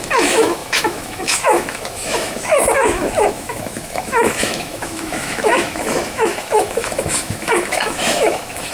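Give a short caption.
Newborn Australian Shepherd puppies squeaking and whimpering while they nurse, a steady stream of short, high squeaks.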